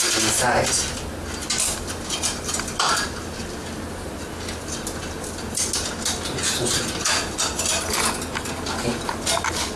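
Light metallic clinks, scrapes and clicks as a band saw blade is handled and fed over the wheels and through the blade guides of a benchtop band saw during a blade change, with one sharp clack about three seconds in.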